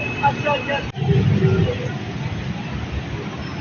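Outdoor urban ambience of scattered voices over a low traffic rumble. A thin steady high tone sounds during the first second. The sound breaks off abruptly at an edit about a second in, after which the low rumble is louder for a moment.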